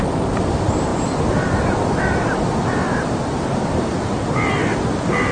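A crow cawing: three short hoarse caws, then after a pause two more, over a steady outdoor background hiss.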